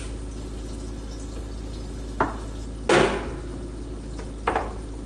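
Handling knocks and clicks from a yogurt maker and its power plug being fumbled toward the socket: three short knocks, the loudest about three seconds in with a brief ringing tail, the last a quick double click.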